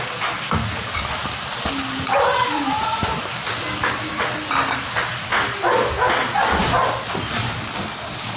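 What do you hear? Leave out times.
Minced fish and vegetable filling sizzling gently in a pan while it is stirred and turned with a wooden spatula.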